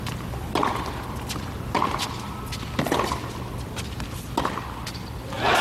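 Tennis ball struck back and forth in a rally, with a sharp racket hit about every second. Near the end, crowd applause breaks out as the point is won.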